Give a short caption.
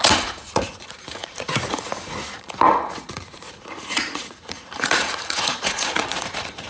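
Panini Prizm basketball retail box being cut and torn open by hand. Irregular scratchy tearing and crinkling of cardboard and wrapping.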